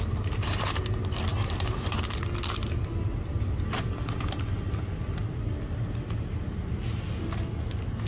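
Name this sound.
plastic packaging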